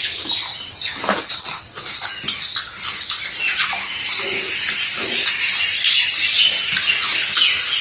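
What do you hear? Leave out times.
Close-up eating sounds: scattered small clicks and smacks of chewing and of fingers picking rice off plates, with small birds chirping in the background throughout.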